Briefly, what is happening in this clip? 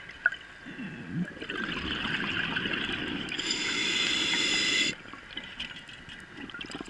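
Scuba diver breathing underwater.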